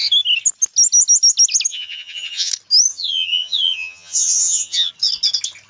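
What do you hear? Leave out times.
Brown-chested jungle flycatcher singing a long, varied run of high whistled phrases and rapid trills.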